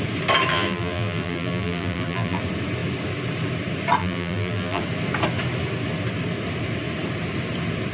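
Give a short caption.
Pork steaks frying in a pan, a steady noise throughout, while a spatula stirs them and clinks now and then against the metal pan.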